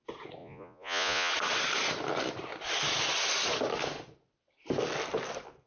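Cardboard packaging sliding and rubbing as a box is opened: two long scraping rustles of about a second each, then a few shorter rustles.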